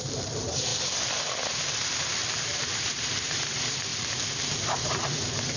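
Brussels sprouts and bacon frying in a hot pan, then about a second in liquid hits the pan and it breaks into a loud, steady sizzle as the liquid boils around the sprouts.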